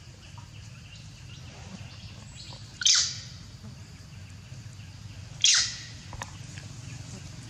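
Baby macaque giving two short, high-pitched squeals that fall in pitch, about two and a half seconds apart.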